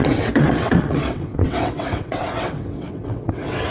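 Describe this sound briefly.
Wooden spatula scraping and stirring dry flour around a metal pan, a run of irregular rasping strokes, the flour being dry-toasted.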